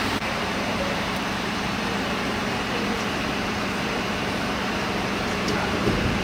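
Steady mechanical drone: a low hum over a wash of noise, such as an idling heavy engine or ventilation machinery makes. It briefly dips about half a second in.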